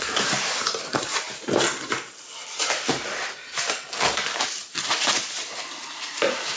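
A cardboard shipping box being opened by hand, its flaps scraping, and white tissue-paper packing rustling and crinkling in irregular bursts.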